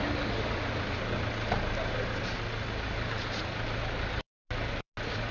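Steady low rumble of a vehicle engine running close by, with faint voices in the background; the sound cuts out twice, briefly, near the end.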